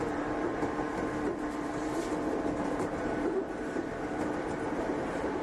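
115 series electric train's MT54 traction motors running loud and steady at speed, a constant drone with a humming tone, heard from inside the driver's cab along with the rumble of the wheels on the rails.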